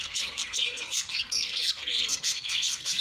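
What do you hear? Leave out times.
A flock of budgerigars chattering and warbling without pause, a dense mass of many overlapping high chirps.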